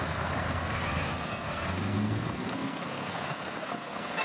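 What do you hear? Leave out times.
Heavy trucks' diesel engines running as they drive past.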